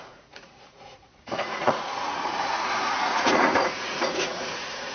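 Harley engine mock-up, cases with cylinders and heads fitted, being slid and turned around on the bench: a few light knocks, then a steady metal scraping with scattered clinks from about one and a half seconds in.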